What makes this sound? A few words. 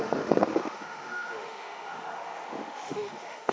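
reversing alarm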